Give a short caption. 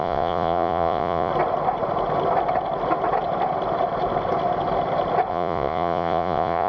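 Polly V miniature live steam locomotive running steadily along the track: a constant mechanical running noise that does not rise or fall.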